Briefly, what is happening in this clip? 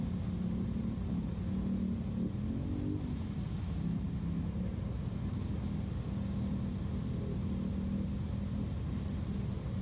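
Polaris Sportsman Highlifter ATV engine running steadily at low revs.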